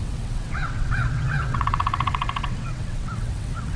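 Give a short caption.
Wild turkey gobblers gobbling.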